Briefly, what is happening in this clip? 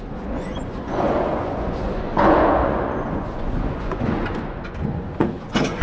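Warehouse clatter around an electric pallet truck being driven across a concrete floor: noisy swells early on.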